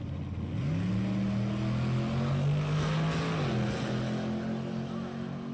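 Two V8 drag-racing trucks launching off the line and accelerating hard down the strip. The engine pitch rises sharply about half a second in, holds high, and falls back once about three and a half seconds in before climbing again.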